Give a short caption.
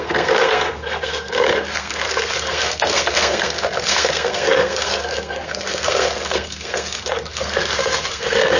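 Paper crinkling and rustling, handled almost continuously with irregular short pauses, as packing paper is pulled out of a small handbag.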